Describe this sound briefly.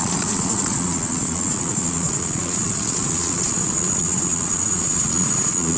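Steady outdoor background noise: a low rumble and hiss like distant motor traffic, with a constant thin high-pitched whine over it.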